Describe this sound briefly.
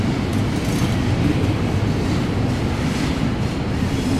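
Double-deck electric suburban trains running through the station tracks: a steady rumble of wheels on rail with clicks as wheels pass rail joints.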